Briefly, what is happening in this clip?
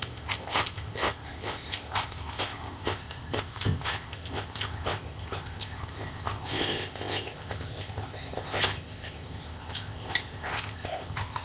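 A person chewing and biting through a bowl of Bangka-style bakmie (chicken noodles with toppings).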